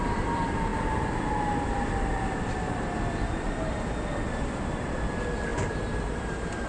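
Inside a Manila MRT-3 train car as it slows into a station: a steady low rumble of wheels on rail, under a motor whine that falls steadily in pitch as the train brakes. A single sharp click about five and a half seconds in.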